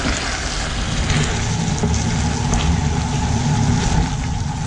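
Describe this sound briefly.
Spaghetti and tomato sauce sizzling in a hot, steaming skillet as it is tossed with silicone tongs, over a steady low rumble.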